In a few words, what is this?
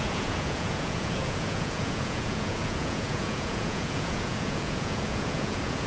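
rushing water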